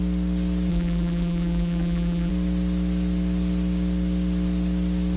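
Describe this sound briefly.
Steady electrical mains hum with a faint hiss, unchanging throughout; no other sound is heard.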